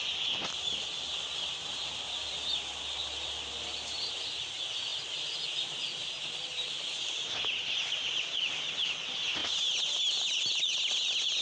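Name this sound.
chicks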